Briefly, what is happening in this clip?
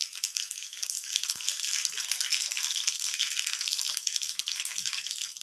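Whole spices and curry leaves sizzling and crackling in hot ghee in a frying pan: a tadka being tempered.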